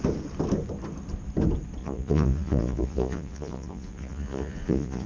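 Small waves slapping against the side of a jon boat, a string of irregular low knocks.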